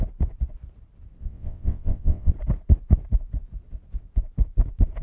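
Fingertips tapping rapidly on both collarbones through a cotton hoodie: a quick, slightly uneven run of dull thumps, about five or six a second.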